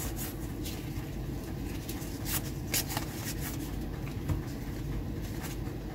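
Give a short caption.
Trading cards being sorted and flipped through by hand: faint slides and a few light clicks of card stock over a steady low hum.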